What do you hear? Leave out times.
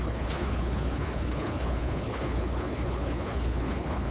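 Potato-processing line machinery, with the inclined belt conveyor carrying potatoes, running steadily with a deep hum and a dense mechanical rattle.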